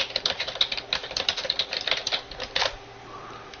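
Typing on a computer keyboard: a quick, irregular run of key clicks that stops about three seconds in.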